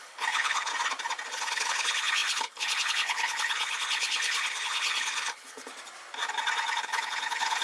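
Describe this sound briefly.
Hand file rasping along the edges of a fibreboard (MDF) plaque to round them over, in long runs of scraping strokes with a few short breaks.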